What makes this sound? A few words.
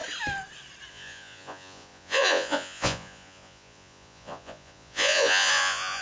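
laughter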